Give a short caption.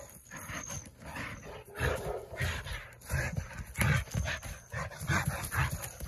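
Irish wolfhound digging in dry dirt with its front paws and its nose down in the hole: irregular scraping and sniffing, mixed with low dog vocal sounds.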